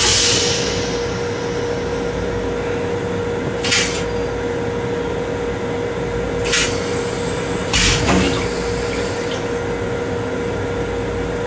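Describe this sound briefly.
Steady hum of an M7 railcar heard inside its restroom, with one steady tone running through it. It is broken by scattered knocks and rattles.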